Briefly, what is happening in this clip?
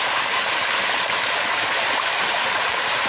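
Small waterfall pouring over rocks and splashing into a shallow pool: a steady, even rush of falling water.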